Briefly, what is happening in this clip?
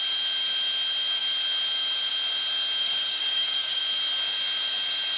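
Boeing 737-200's Pratt & Whitney JT8D jet engines idling on the ground: a steady rush with a strong, steady high-pitched whine over it, neither rising nor falling.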